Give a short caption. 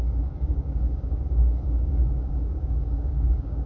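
Low steady rumble.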